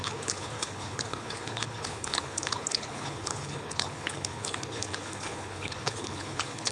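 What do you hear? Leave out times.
Close-miked inaudible whispering with many wet mouth clicks and lip smacks, irregular and continuous, over a steady low hum.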